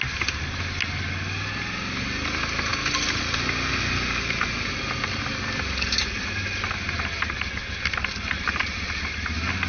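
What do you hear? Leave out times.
Quad (ATV) engine running at low speed, its pitch stepping up and down with the throttle as it picks its way along a rough trail. Frequent sharp knocks and scrapes come from rocks and brush.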